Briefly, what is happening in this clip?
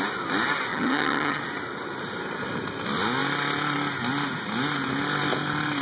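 Engines of tree-removal power equipment running steadily.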